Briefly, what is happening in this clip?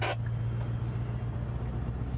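Scania R500's V8 diesel engine running steadily, heard from inside the truck's cab.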